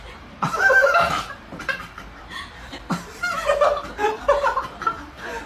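A person snickering and laughing quietly in short, broken bursts.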